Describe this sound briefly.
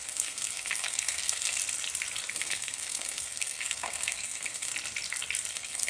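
Baby potatoes frying in hot oil in a nonstick pan: a steady crackling sizzle, with a wooden spatula now and then scraping and knocking in the pan as the potatoes are turned.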